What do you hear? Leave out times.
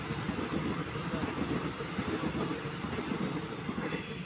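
Electric commuter train passing at speed close by.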